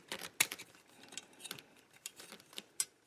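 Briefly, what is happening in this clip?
A sheet-metal wiring plate and its cable connector and nut being handled: irregular metallic clicks and clinks.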